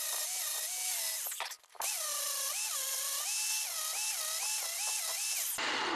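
Ryobi angle grinder grinding the corners of a square steel bar, the motor's whine dipping and recovering again and again as the disc is pressed into the metal. There is a brief break about two seconds in, and the grinding stops about six seconds in.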